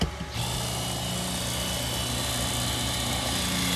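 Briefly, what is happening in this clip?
A click.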